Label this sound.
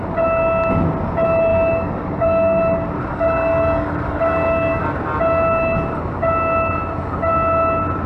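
crossing alarm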